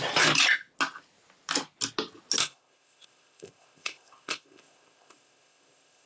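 Paper trimmer: a short sliding cut of the blade carriage about half a second in, followed by a run of light clicks and taps as a thin strip of cardstock is handled and lined up on the trimmer.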